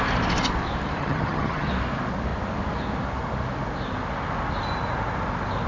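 A quick cluster of small clicks just after the start, from handling the line and spool at the table, then a steady low outdoor background rumble.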